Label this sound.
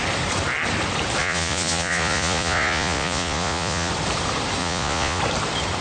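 duck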